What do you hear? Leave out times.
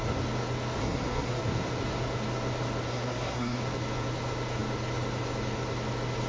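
Steady machinery hum with a few high steady tones over it, broken by a handful of sharp clicks or taps.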